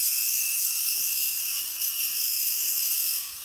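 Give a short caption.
Angle grinder running against the metal housing of a Yaskawa SGMG-44A2A AC servo motor, a steady high-pitched grinding whine.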